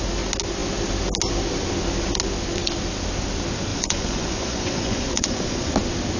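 Sharp clicks, most of them in quick pairs, at irregular intervals of about one a second, over a faint steady hum.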